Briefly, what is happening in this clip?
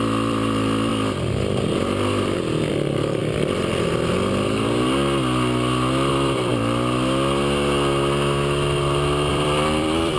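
Yamaha YFZ450 sport quad's single-cylinder four-stroke engine running hard on sand, its pitch rising and falling over and over with the throttle, over a steady rushing noise.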